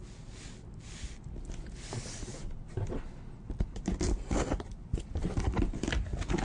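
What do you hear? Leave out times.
Cardboard shipping case being opened by hand: irregular tearing, scraping and rustling of cardboard.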